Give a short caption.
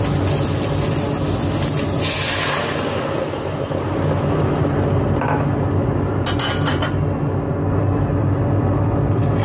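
Liquid is poured from a glass measuring cup into a stainless steel pot of braising spare ribs. A few sharp metal clanks come from the pot and its lid, over a steady background hum.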